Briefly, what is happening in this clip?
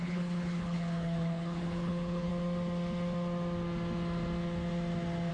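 A Ridgid random orbital sander runs steadily, sanding cork, with a constant motor hum over the hiss of the abrasive.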